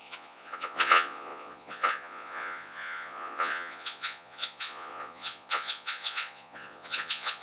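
Black & Decker string trimmer's trigger lever pressed and released repeatedly against its microswitch, a run of sharp plastic clicks about three or four a second, after a few seconds of knocks and rustling as the plastic handle parts and the switch are handled. The clicking tests whether the switch, now raised on a shim plate, is actuated on every press.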